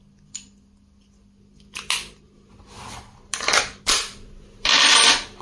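Handling clicks and clacks from an Umarex Glock 17 Gen 5 CO2 BB pistol and its magazine: a few separate sharp clicks through the middle, then a louder half-second burst of noise near the end.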